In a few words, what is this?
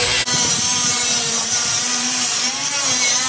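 angle grinder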